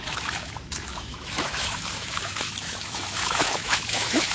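Feet in flip-flops splashing and sloshing through shallow water, over a steady trickle of water. The splashes grow louder in the last second or so.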